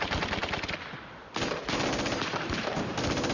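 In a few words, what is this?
machine gun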